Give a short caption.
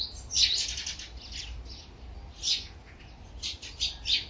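Small songbirds chirping.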